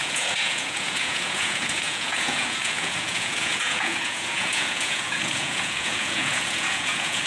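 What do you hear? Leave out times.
Hailstones and rain pelting hard stone paving: a dense, steady patter with many sharp clicks from single stones striking.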